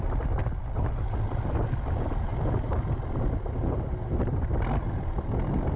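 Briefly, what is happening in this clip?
Massey Ferguson 8130's straight-piped, turbocharged Perkins 1006.6 six-cylinder diesel running loudly as the tractor drives along, heard from beside the open exhaust stack.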